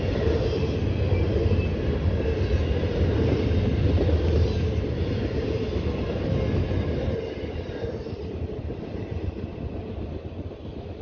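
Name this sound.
freight train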